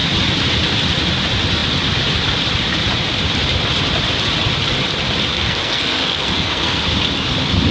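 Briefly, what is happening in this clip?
Steady rain falling on the yard, trees and roof edge.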